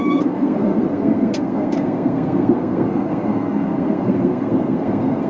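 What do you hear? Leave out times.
Kintetsu 3220 series electric train running, with a steady rumble and scattered sharp clicks.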